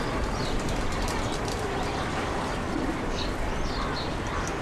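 Steady rumble of a distant jet airliner's engines as it rolls along the runway, with birds calling in short scattered bursts over it.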